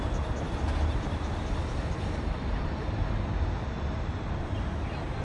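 Steady city street noise: a continuous low traffic rumble and hiss, with no distinct events.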